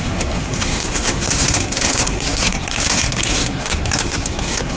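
Orange plastic mesh netting rustling and crackling as it is handled and wrapped around a young olive tree's trunk, in many short, irregular crackles.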